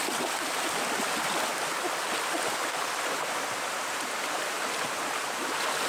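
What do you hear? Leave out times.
Shallow rocky stream rushing steadily, with splashing as people wade and lunge through the water.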